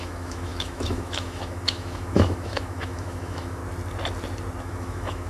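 Close-up chewing of fried tempeh: a run of short crunchy clicks and wet mouth sounds, with one louder knock about two seconds in. A steady low hum sits underneath.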